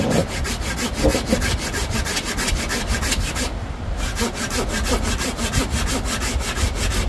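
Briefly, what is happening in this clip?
Hand sawing: quick, even rasping strokes of a saw.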